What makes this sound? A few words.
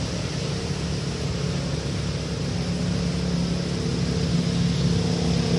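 engine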